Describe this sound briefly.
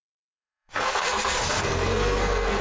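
Vehicle engine sound.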